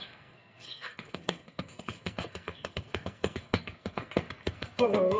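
Punches landing on a hanging heavy punching bag: a quick, uneven run of slaps and thuds, about five a second, starting about a second in. A short voice near the end.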